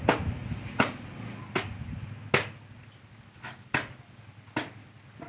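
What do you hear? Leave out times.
Wooden laundry paddle (palo-palo) beating wet clothes on a concrete slab.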